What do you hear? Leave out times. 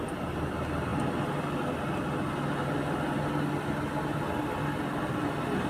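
Laden dump truck's diesel engine running, heard from inside the cab as it drives along a quarry track.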